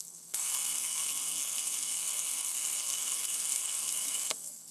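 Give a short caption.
Water spray hitting a gas grill's metal hood and control panel, a loud steady hiss of spray and splashing.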